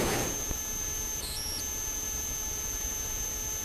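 Steady low electrical hum with a faint, thin high-pitched whine, and a brief faint high double blip about one and a half seconds in.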